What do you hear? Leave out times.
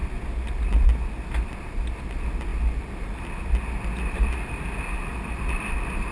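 Wind buffeting an action camera's microphone as it moves down a paved road, with gusty low rumbling throughout.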